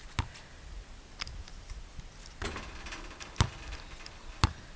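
Basketball bounced on an outdoor asphalt court: a few sharp dribbles, roughly a second apart with a longer gap in the middle.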